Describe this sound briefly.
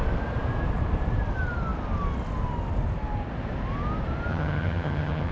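An emergency-vehicle siren wailing.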